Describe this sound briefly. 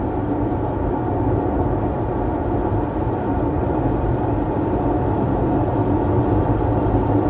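Steady road and tyre noise from a car driving along a road, a low continuous rumble.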